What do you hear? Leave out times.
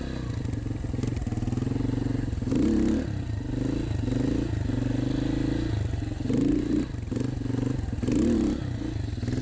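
Yamaha TT-R125 dirt bike's single-cylinder four-stroke engine running while being ridden, its note rising and falling again and again with the throttle.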